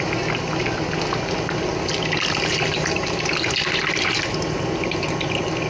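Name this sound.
liquid pouring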